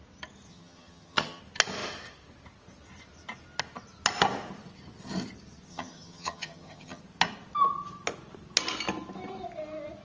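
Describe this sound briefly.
Irregular sharp metallic knocks, taps and clinks as a screwdriver and other hand tools work on a rusted electric motor's metal housing and end cover to pry it apart.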